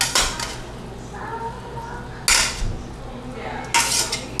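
Metal tongs clanking and scraping against a stainless steel sauté pan as cooked vegetables are pushed out into a bowl: a few sharp clanks, the loudest about two and a half seconds in.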